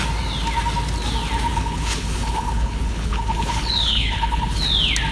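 Four short animal calls, each sliding steeply down from a high pitch; the last two are louder. Under them runs a steady, pulsing high tone.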